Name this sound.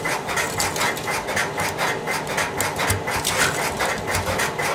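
wires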